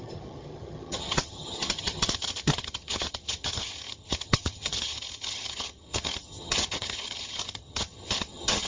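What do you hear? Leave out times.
Stick arc welding on steel.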